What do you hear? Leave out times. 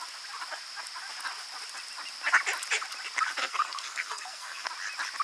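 Mallard ducks quacking.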